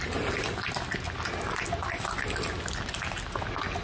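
Puppy eating raw duck tenderloin from a stainless steel bowl: faint, irregular chewing smacks and clicks.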